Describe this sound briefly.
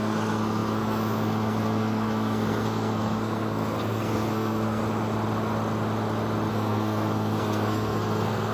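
Diesel engine of a Wirtgen W 100 F cold milling machine revving up and running steadily at working speed over a constant rushing noise.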